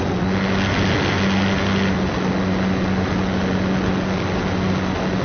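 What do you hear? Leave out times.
Model airplane motor and propeller droning steadily, heard from a camera riding on the plane.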